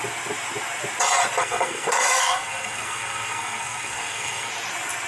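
Pakoras deep-frying in hot oil in an aluminium karahi: a steady faint sizzle, broken by two short loud sizzles about a second apart, starting about a second in, as lumps of gram-flour batter drop into the oil.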